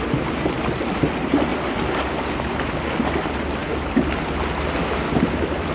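Small boat on the lake: a steady low rumble with small, irregular water splashes against the hull.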